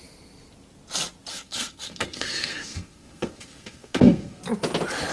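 A short hiss of aerosol contact cleaner sprayed onto the open ignition breaker points of a Honda HR21 mower engine, cleaning the furred-up points. Then small clicks and handling noises, with a single sharp knock about four seconds in.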